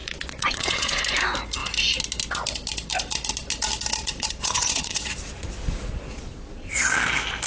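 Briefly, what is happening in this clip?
Crackling lotion worked right at a microphone.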